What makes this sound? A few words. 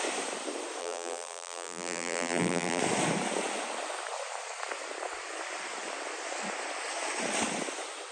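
ocean waves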